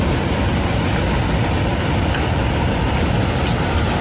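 Steady rushing roar of nearby river rapids, an even dense noise with most of its weight low down.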